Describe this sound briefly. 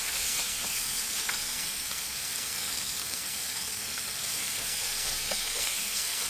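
Thin slices of raw pork sizzling steadily on a hot electric grill plate, with a few faint clicks as more slices are laid down.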